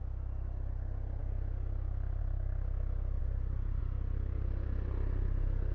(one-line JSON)
{"title": "Tempelhofer Feld, Berlin, Deutschland - quiet summer morning with helicopter", "date": "2013-07-27 09:50:00", "description": "revisiting the poplar trees on former Tempelhof airfield. hot and quiet summer morning, crickets in the high grass, no wind, the slowly increasing deep drone of an approaching helicopter hits my microphones.\n(Sony PCM D50, DPA4060)", "latitude": "52.48", "longitude": "13.40", "altitude": "42", "timezone": "Europe/Berlin"}